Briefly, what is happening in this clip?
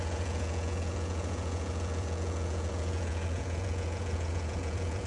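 Dodge Power Wagon engine idling steadily.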